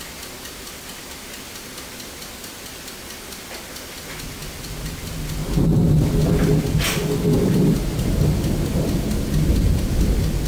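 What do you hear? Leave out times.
Thunder.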